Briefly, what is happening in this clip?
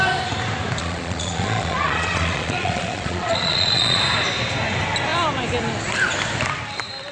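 Basketball game in a large gym: spectators' and players' voices echo in the hall, with a basketball bouncing on the hardwood court.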